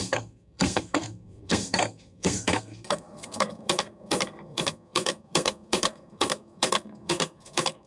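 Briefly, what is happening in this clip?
Hammer blows driving a bushing into a pump jack's saddle bearing housing.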